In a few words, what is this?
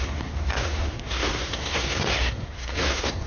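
footsteps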